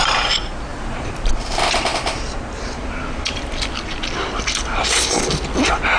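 Close-up eating sounds: slurping and chewing mouthfuls of spicy braised chicken with aged kimchi, with a few sharp clicks, the sounds growing busier in the second half.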